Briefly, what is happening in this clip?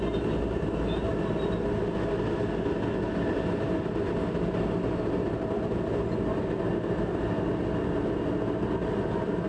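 A Metro Manila MRT Line 3 train heard from inside a moving passenger car: steady rolling and motor noise with a constant hum, unbroken throughout.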